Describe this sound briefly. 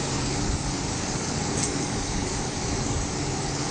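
Laser cutting machine running as it cuts acrylic sheet: a steady hum and hiss.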